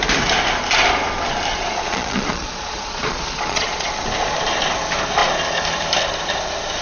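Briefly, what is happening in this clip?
Corrugated steel wall panels being handled and fitted onto a metal carport frame: a few sharp metallic knocks.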